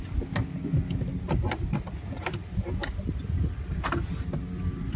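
Boat motor running with a steady low hum, under a scatter of sharp clicks and knocks.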